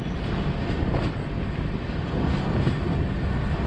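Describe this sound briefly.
Durg Humsafar Express coaches running on the line, heard from aboard: a steady low rumble of wheels on rails with scattered clicks over the rail joints.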